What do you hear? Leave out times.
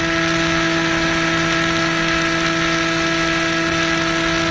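Electric motor and propeller of an Easystar 2 model plane running at steady power in a climb: an even buzzing hum over a rush of air.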